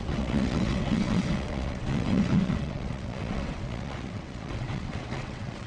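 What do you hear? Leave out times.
A 381 series electric express train pulling away: a low rumble of wheels on rail, with the motor and gear whine rising in pitch as it accelerates.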